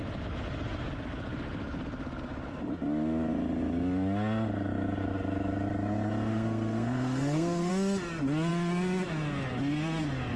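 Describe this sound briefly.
Dirt bike engine running.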